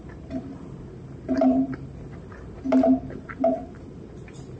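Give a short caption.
Close-up eating sounds of a hand-eaten rice and curry meal.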